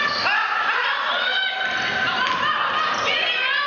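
Basketball shoes squeaking again and again on a hardwood gym floor as players cut and stop, short high squeals overlapping throughout.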